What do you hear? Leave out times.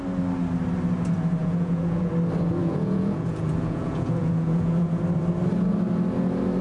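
Toyota MR2 race car's four-cylinder engine, heard from inside the cabin.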